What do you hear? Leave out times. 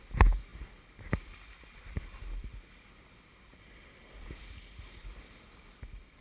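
Water rushing and splashing along the hulls of a Hobie Wave catamaran under sail, with low wind rumble on the microphone and scattered thumps.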